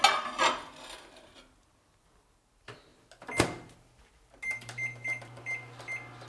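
A plate of potatoes is set into a microwave oven with a clatter, and the door shuts with a sharp click. The microwave then starts running with a steady hum and a regular high tick, a little over twice a second.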